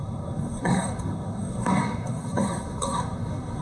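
Kitchen knife cutting tomatoes on a wooden chopping board: four separate knocks of the blade hitting the board at uneven intervals, the loudest about two seconds in.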